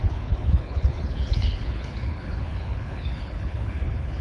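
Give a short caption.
Outdoor background noise: an uneven low rumble, with a few faint bird chirps now and then.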